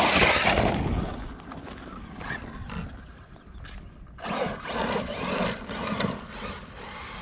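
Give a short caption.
ARRMA Mojave RC desert truck driving hard across loose sand, its tyres churning and spraying sand along with the motor's whirr.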